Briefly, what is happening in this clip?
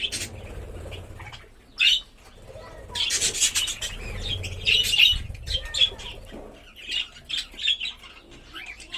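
A flock of budgerigars chattering and chirping constantly, with several loud bursts of wing flapping.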